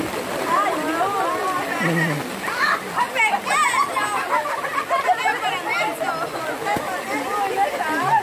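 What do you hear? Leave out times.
A group of people chatting and laughing at once, many voices overlapping, over a steady hiss.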